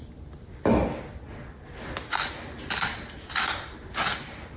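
Stainless steel salt grinder twisted by hand, grinding salt in about five short crunching strokes, roughly one every two-thirds of a second, after a single sharp knock about a second in.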